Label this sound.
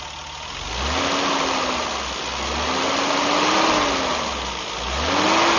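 car engine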